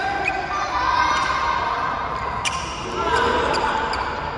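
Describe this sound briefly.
Badminton rackets striking a shuttlecock in a doubles rally.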